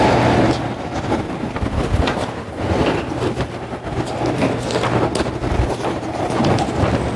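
Paper rustling as a thick stack of printed notes is leafed through page by page: a continuous crackly rustle with scattered small crinkles and taps.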